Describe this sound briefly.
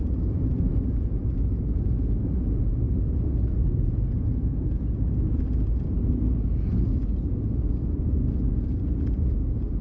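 Steady low rumble of a vehicle driving along a road, engine and tyre noise.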